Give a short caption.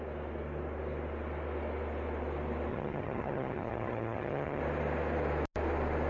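Indian Railways express train passing.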